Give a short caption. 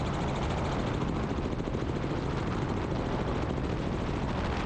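Helicopter in flight, heard from outside the fuselage: loud, steady rotor and engine noise with a low hum underneath.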